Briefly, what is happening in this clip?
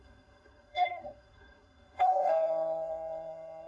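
Chime.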